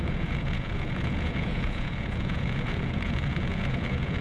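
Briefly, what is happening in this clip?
Car driving on a wet road, heard from inside the cabin: steady engine and tyre noise.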